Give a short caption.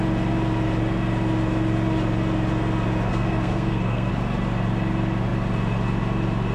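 Steady engine drone while a Polaris Ranger side-by-side tows the stuck riding lawnmower free on a tow strap, holding an even pitch throughout.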